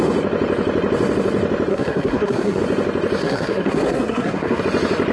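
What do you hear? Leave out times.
Bajaj Pulsar 200NS single-cylinder engine idling with its exhaust silencer broken off, giving a loud, rapid, even pulsing of an open exhaust.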